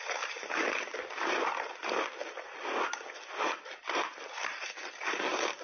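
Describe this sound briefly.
Ice being bitten and chewed.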